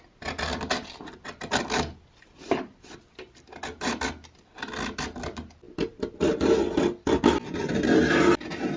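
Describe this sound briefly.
Hand cleaning of rusty door-lock parts. First come a few short scraping strokes.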